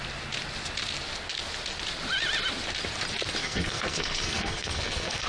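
A horse whinnies once, a short wavering call about two and a half seconds in, over irregular hoof clip-clops and clatter.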